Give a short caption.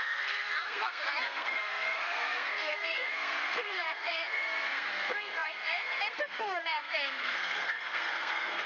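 Rally car engine heard from inside the cockpit, revving up and dropping back over and over as the car accelerates, changes gear and brakes for corners, under a steady high whine.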